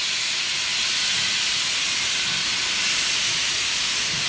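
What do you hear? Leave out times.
Steam locomotive.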